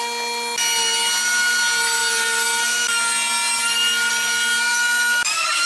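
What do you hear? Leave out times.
A machine motor running with a steady whine of several tones at once. Its pitch sags briefly and recovers several times, as a motor does when it takes a load.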